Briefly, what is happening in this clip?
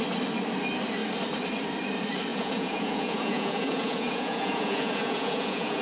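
Intermodal well cars of a CSX freight train rolling past at speed: a loud, steady rumble and clatter of steel wheels on the rails.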